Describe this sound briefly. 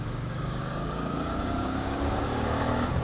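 Motorcycle engine running under way, rising in pitch several times as it accelerates, over a steady rush of wind and road noise.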